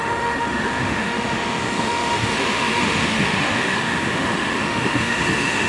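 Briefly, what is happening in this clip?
Jet engines of an Ethiopian Airlines Airbus A350 running at low taxi power: a steady rush with a thin, constant high whine.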